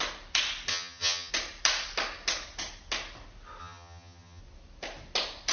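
Sharp hand claps in a steady beat, about three a second, stopping about three seconds in and starting again near the end.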